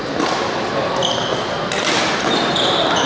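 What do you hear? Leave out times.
Doubles badminton rallies in a large, echoing hall: repeated sharp pops of rackets striking the shuttlecock, with shoes squeaking on the court surface in short clusters.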